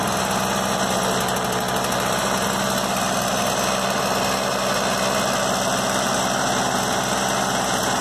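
Ariens 522 snowblower's two-stroke engine running steadily, just caught on the first pull from a cold start without choke on fresh 50:1 mix after being stored with a dry tank; its speed rises briefly in the first moment, then holds even.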